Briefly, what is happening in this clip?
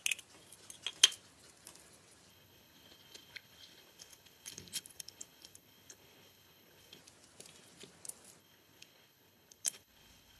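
Clear slime being pressed and stretched by hand, giving sharp clicks and pops.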